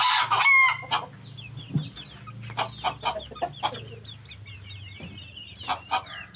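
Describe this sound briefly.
Chickens calling.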